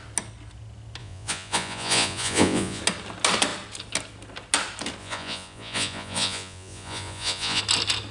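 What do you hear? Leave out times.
Screwdriver working screws out of a laser printer's sheet-metal shield and plastic frame: a run of small irregular clicks, ticks and scrapes of metal on metal and plastic.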